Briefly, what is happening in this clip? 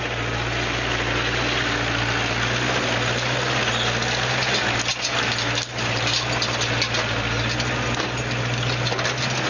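Tractor engine running steadily while towing a trailer over rough ground, with a few short knocks and rattles.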